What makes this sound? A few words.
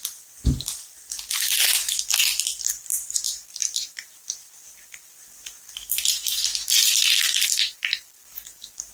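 piping bag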